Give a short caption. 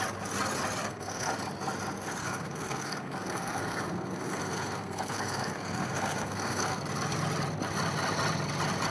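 A hand turning chisel cutting the rim of a large wooden disc spinning on a lathe, making a continuous rasping scrape.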